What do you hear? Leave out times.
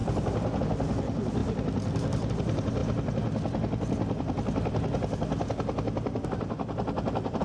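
UH-1 Huey helicopter running on the ground, its two-bladed main rotor and turbine giving a steady, rhythmic blade beat.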